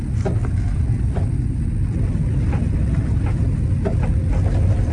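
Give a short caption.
Inside a moving road vehicle: a steady low engine and road rumble with scattered rattles and knocks from the body.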